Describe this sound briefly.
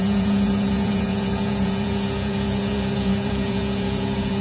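Emco F1 CNC milling machine with an end mill cutting an aluminium plate: steady spindle hum and machining noise as the cutter runs along the profile.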